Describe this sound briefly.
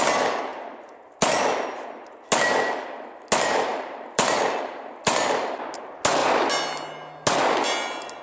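Glock 19 9mm pistol firing, with steel targets ringing after hits.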